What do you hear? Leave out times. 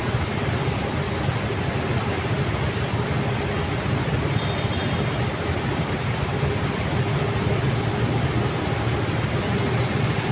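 Traffic idling in a jam: a steady, unchanging engine hum and road noise.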